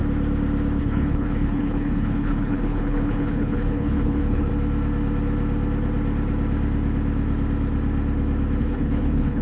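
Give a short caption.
A narrowboat's engine running steadily while cruising.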